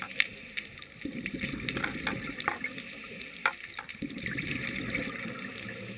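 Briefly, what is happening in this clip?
Scuba diver breathing through a regulator underwater, heard through the camera housing.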